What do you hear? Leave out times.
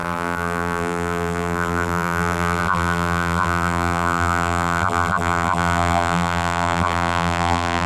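Diesel light railcar approaching and passing close by.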